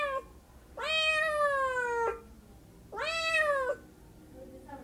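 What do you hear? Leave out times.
Domestic cat meowing over and over.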